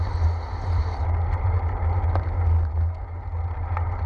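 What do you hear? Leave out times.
Bicycle riding on a wet paved path, heard through a handlebar-mounted GoPro: a loud, steady rumble of wind and road vibration with scattered light ticks.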